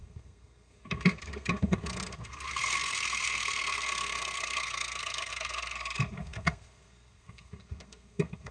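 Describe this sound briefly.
Clicks and rattles of a die-cast Harley-Davidson trike model being handled.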